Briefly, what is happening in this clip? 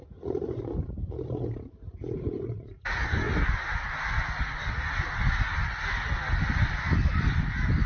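Lions growling and roaring in a scuffle, in short irregular bouts.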